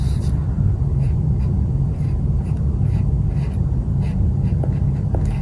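Coloured pencil scratching on drawing paper in short strokes, about two a second, as short lines are drawn, over a steady low hum.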